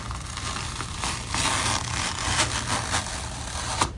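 An adhesive silkscreen transfer being peeled slowly and evenly off a placemat after inking, giving a continuous, even peeling noise that swells a little in the middle.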